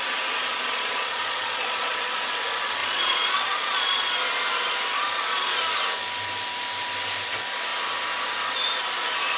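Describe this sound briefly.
Bandsaw running and cutting a wooden guitar-body blank along a drawn outline: a steady machine whine under the rasp of the blade in the wood, swelling a little as the cut is pushed through.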